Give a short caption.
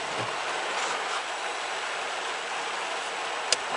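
Torrential rain falling on a car's roof and windscreen, heard from inside the car as a steady hiss.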